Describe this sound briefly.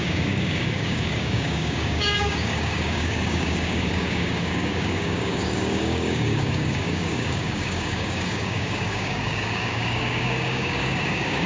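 Busy road traffic with heavy diesel trucks and cars passing close by, engines running steadily under the noise of tyres on the road.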